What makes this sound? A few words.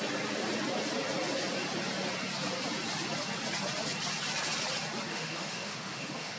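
ambient noise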